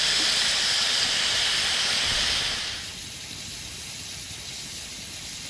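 Lamb chops sizzling in goose fat in a hot Ridge Monkey pan: a loud, steady sizzle that drops suddenly to a quieter sizzle about two and a half seconds in.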